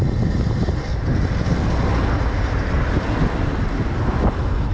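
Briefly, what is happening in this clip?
Heavy wind buffeting on a GoPro action camera's microphone during a fast road-bike descent, a steady rushing noise with no pauses.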